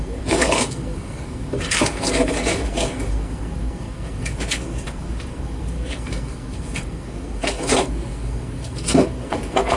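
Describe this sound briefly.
Small hard objects clinking and clattering in irregular bursts: die-cast toy cars being rummaged through and gathered.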